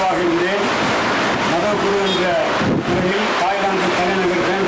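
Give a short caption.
A man speaking into a handheld interview microphone, over steady background noise.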